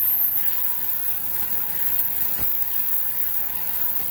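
N700S Shinkansen passing through a station at about 185 km/h on a curve: a steady rushing of air and wheels on rail, with one low thump about halfway through.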